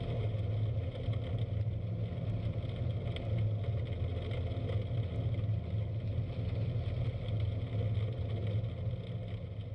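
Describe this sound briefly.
Ship loader pouring coal into a ship's cargo hold: a loud, steady machinery hum with the rushing of falling coal.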